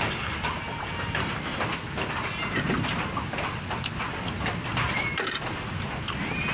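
Close-up eating sounds: hands tearing a charcoal-grilled whole chicken apart and chewing it, with frequent sharp crackles and crunches of charred skin and meat pulling off the bone, over a steady low rumble.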